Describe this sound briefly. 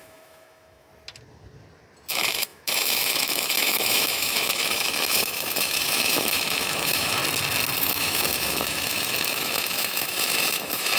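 Stick-welding arc crackling and hissing steadily.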